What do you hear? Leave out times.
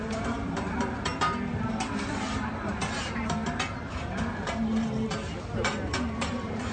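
Two metal spatulas scraping and clinking rapidly and irregularly on a large round flat griddle while egg sizzles in oil.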